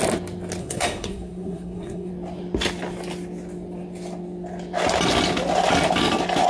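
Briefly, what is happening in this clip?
Mini vanilla wafers poured from a plastic cup into a glass dish.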